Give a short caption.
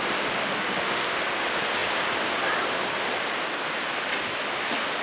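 Rough sea breaking against a stone seawall at a big spring tide: a steady rush of surf and spray.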